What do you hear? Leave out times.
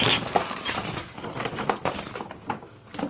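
A paper gift bag tipped out onto a bed.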